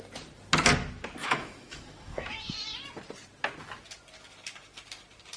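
Tabby house cat meowing for food, with one drawn-out meow that rises and falls about two seconds in. A loud knock comes about half a second in, followed by scattered small clicks and taps.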